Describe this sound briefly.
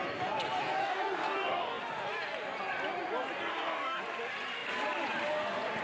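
Live sound of a basketball game in a gym: the chatter of many voices throughout, with a basketball bouncing on the court floor.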